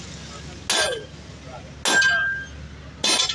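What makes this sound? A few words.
hammer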